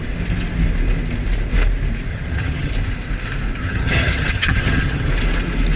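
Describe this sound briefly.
1994 Mazda Miata's 1.8-litre four-cylinder engine, heard from inside the cabin, revving up and down as the car is driven on ice. A few sharp knocks cut through, the loudest one late on.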